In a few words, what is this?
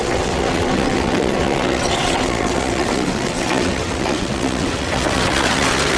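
train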